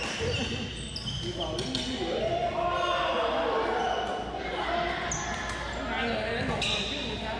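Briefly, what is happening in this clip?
Pickleball paddles hitting the hollow plastic ball in a run of sharp pops, with more hits from neighbouring courts, echoing in a large gym.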